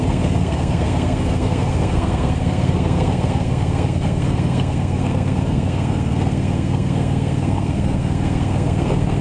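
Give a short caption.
Motorcycle engine running at a steady cruising pace, with wind and road noise rushing over a camera mounted on the bike.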